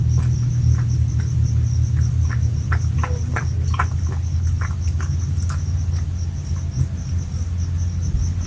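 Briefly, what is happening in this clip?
Crickets chirping, a high, evenly pulsing trill that never stops, over a low steady hum.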